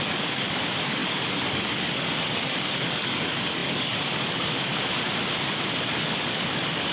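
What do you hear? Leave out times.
Steady rushing of river water flowing fast over a shallow gravel bed.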